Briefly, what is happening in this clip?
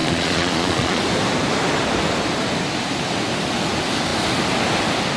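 Surf on a sandy beach: small waves breaking and washing up the shore, a steady rushing hiss without distinct crashes.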